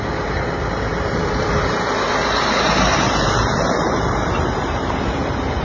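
Convoy of Mercedes-Benz Actros heavy trucks passing close by: a steady rumble of diesel engines and tyre noise that swells to its loudest about two and a half to three and a half seconds in, as a truck towing a long low-loader trailer goes past.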